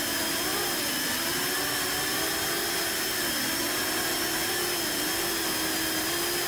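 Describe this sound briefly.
Brushless motors of a 6-inch FPV quadcopter (T-Motor Velox 2207 2550KV) spinning their propellers in flight: a buzzing whine whose pitch keeps rising and falling with the throttle, with steady high whistles above it.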